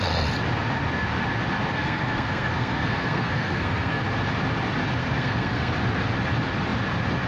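Steady rumble and hiss heard from inside a moving passenger train carriage, with a thin steady high whine running through it and a short rattle about half a second in.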